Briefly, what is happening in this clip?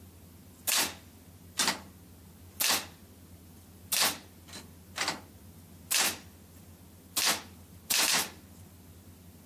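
Manual typewriter typed slowly with two fingers, heard from about four metres away.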